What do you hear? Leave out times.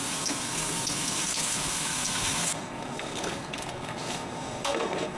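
Potato slices sizzling and crackling in deep-fryer oil.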